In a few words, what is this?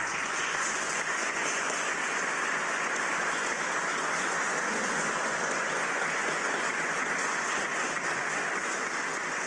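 applause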